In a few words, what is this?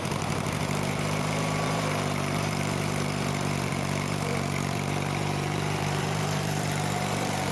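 lawn tractor engine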